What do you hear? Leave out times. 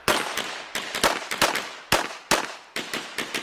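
Rapid 9mm pistol fire from a Smith & Wesson M&P9 Pro: strings of quick shots, often in pairs, each with an echo. The strings are broken by short pauses while the shooter moves between shooting positions.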